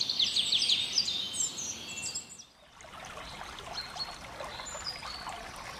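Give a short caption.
Songbirds singing in a dense chorus of overlapping chirps and trills.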